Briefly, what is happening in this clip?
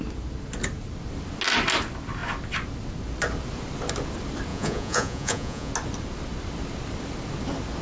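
Steel letter stamps being struck in a Stamp Perfect hand stamp machine to mark a metal washer: several sharp metal strikes.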